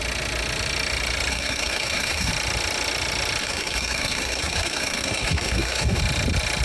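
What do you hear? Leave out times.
2015 Audi A3's 1.4-litre TFSI turbocharged four-cylinder petrol engine idling steadily, heard from the open engine bay.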